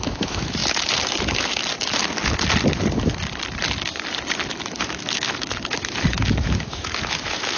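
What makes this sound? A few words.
plastic packet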